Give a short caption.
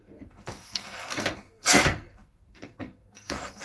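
Cordless driver running in three short bursts as it drives Phillips screws into a uPVC door's locking rail, with small clicks and knocks of handling in between.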